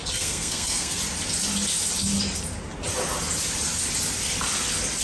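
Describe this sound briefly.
Running water, a steady hiss that dips briefly a couple of times.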